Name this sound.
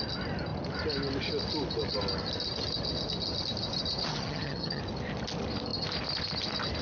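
cricket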